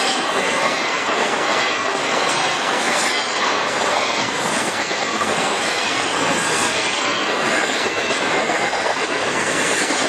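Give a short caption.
Intermodal freight train of double-stacked containers and trailers passing close by: the loud, steady noise of steel wheels rolling on rail, with faint clicks here and there as wheels cross rail joints.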